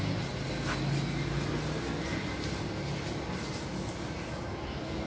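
A steady low rumble like a running engine, with two brief scuffs in the first second.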